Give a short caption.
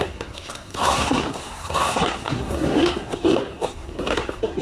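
Ice being bitten and chewed: a fast, continuous run of crisp crunches.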